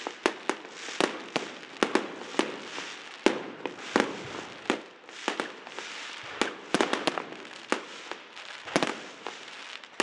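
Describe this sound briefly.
Aerial fireworks display.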